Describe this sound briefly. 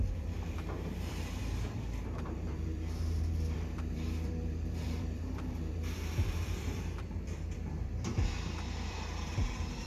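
Diesel engine of a large tracked hydraulic excavator running steadily under load, with a high hiss and a few scattered knocks as the boom and bucket dig and push sand.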